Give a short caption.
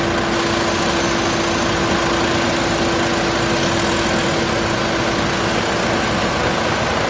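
Caterpillar wheeled excavator's diesel engine running steadily.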